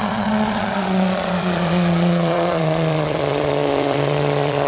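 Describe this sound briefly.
Diesel pickup truck engine under full load pulling a sled.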